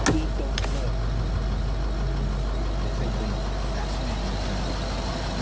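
Steady low hum of the Range Rover Vogue's engine idling, heard from inside the cabin, with a sharp click about a third of a second in and a lighter click just before a second in.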